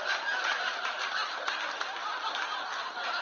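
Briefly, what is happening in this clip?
A man laughing and snickering on and on.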